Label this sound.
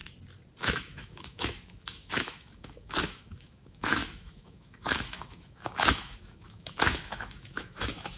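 slime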